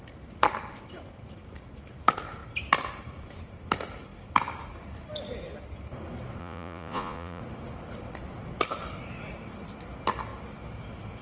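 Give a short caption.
Pickleball paddles striking a plastic ball in a doubles rally.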